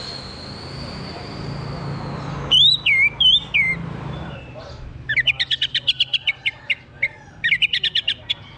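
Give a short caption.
Orange-headed thrush singing.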